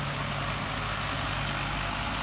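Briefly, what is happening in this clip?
Sit Charoen rice combine harvester's diesel engine running steadily under load as it cuts and threshes rice, with a high whine that wavers slightly in pitch over the low engine hum.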